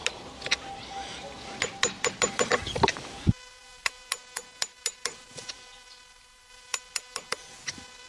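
Hammer striking the handle of a chisel that is chopping a mortise into a hardwood block: sharp taps in quick runs of four to six, with short pauses between the runs.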